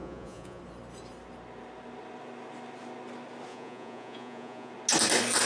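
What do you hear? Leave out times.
Hammer blows on steel as a flat-bar spoke is tapped into a tight-fitting steel ring.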